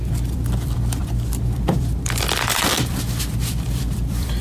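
A deck of sleeved trading cards being shuffled: a single tap, then a quick burst of rapid card flicks lasting under a second, about two and a half seconds in.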